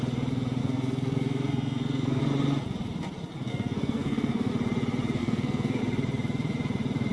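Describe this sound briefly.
Royal Enfield Classic motorcycle's single-cylinder engine running at a steady cruise with an even thumping pulse.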